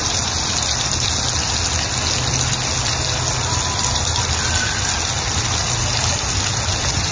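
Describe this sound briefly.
Shrimp and garlic sizzling in hot oil in a frying pan, a steady hiss.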